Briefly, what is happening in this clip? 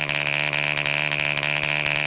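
A 1953 E.D. Racer 2.46cc MKII model diesel, a two-stroke, runs at high speed swinging a large vintage propeller, set rich and not yet leaned out.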